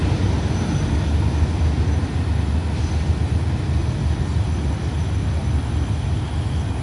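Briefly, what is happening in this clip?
Passenger coaches of a diesel-hauled express train rolling past along the platform, a steady rumble of wheels on rail.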